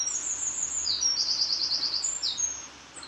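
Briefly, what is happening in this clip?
A songbird singing.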